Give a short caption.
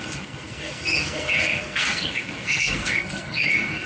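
Birds chirping over and over, short calls scattered through the whole stretch.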